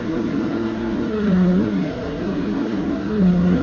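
Yamaha EF2000iS inverter generator's single-cylinder four-stroke engine running on propane through a Tri-Fuel demand regulator. Its speed rises and falls about every two seconds, hunting while the load block mixture screw is being tuned.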